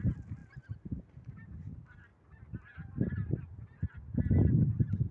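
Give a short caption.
A large flock of wild geese honking in flight overhead, many short calls overlapping.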